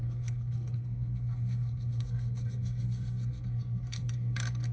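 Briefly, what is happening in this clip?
Scattered light metallic clicks and clinks of a wrench and battery terminal hardware as a cable nut is worked off a golf cart battery terminal, over a steady low hum.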